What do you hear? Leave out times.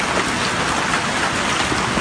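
Hail and heavy rain pelting a paved street in a dense, steady hiss of hits.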